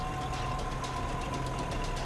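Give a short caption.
Motorboat engine running steadily, a continuous low drone.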